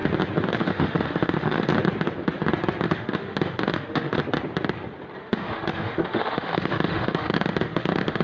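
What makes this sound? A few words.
fireworks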